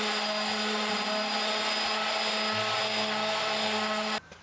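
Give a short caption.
Electric random orbital sander running on plywood.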